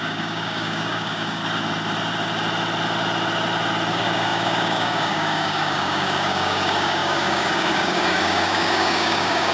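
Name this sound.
tractor engine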